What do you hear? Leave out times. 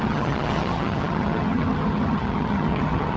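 Steady roar of traffic on a busy multi-lane highway just below.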